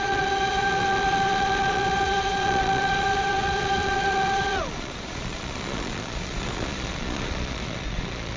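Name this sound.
RC plane motor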